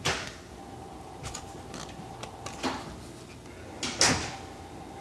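Mostly near silence with a few faint short knocks and scrapes, the loudest about four seconds in: tub drain and overflow parts being handled and adjusted.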